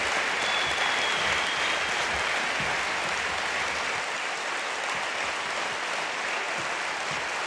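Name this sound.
applause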